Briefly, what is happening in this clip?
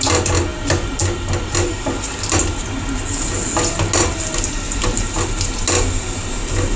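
Wooden spoon stirring sliced onion frying in oil in a stainless steel pot: irregular clicks and knocks of the spoon against the pot over a light sizzle.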